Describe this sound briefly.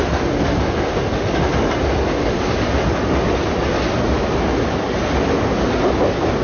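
Tokyu Toyoko Line electric commuter trains running through the station.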